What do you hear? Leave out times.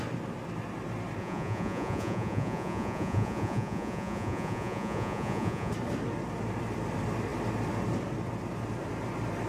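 LXTP 5000 spiral-brush potato peeling and washing machine running: a steady low mechanical hum under the continuous churn of potatoes tumbling against the brushes and the hiss of the spray jets.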